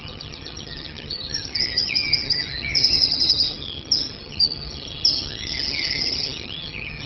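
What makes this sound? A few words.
bird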